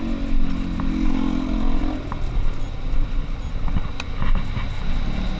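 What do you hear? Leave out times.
City street traffic.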